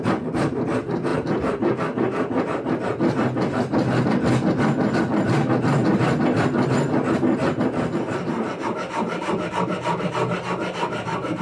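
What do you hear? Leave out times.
Hand rasp stroking rapidly back and forth across a hardwood axe handle, shaping it down.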